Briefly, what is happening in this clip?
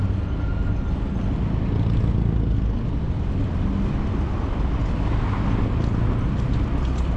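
Road traffic passing on the avenue beside the bike lane, over a steady low rumble.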